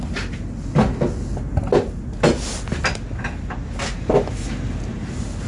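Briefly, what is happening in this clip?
Irregular sharp knocks and clinks of hand tools and metal parts being handled while a motorcycle's front end and steering head are taken apart. They come at uneven intervals.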